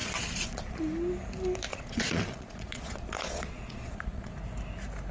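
Scissors snipping through a vacuum-sealed plastic pouch, with the plastic crinkling as it is handled. A few sharp clicks stand out, the loudest about two and a half seconds in.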